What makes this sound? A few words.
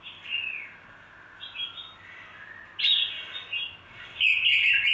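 bird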